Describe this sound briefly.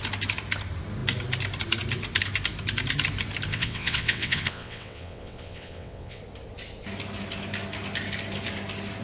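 Fast, continuous typing on a computer keyboard.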